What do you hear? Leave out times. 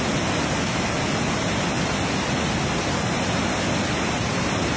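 Amicalola Falls, a tall waterfall cascading down a steep rock face, rushing steadily without change.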